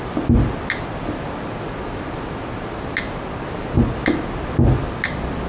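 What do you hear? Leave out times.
iPod Touch on-screen keyboard clicks as a search is typed letter by letter.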